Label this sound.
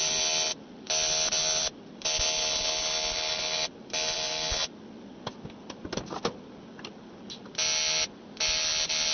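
welding arc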